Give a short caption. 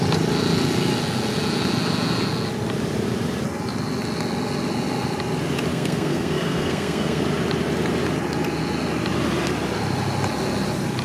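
A steady low hum like a running motor vehicle engine.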